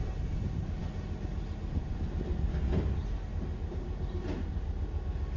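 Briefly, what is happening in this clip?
Cats chewing and eating wet food from a paper plate, with a steady low rumble underneath.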